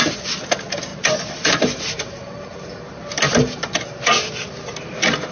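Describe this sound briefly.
Irregular sharp knocks and clicks, sometimes several in quick succession, from handling and bumping objects close to a handheld phone.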